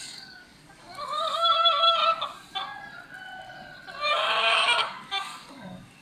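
Domestic chickens calling: two drawn-out, wavering calls, the first about a second in and a louder, rougher one a little after the four-second mark.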